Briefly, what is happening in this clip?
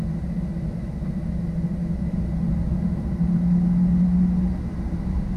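Cabin sound of a Boeing 737-800 taxiing, heard from a seat near the wing: its CFM56-7B turbofans at low taxi power as a steady low hum and rumble, with a faint steady high tone.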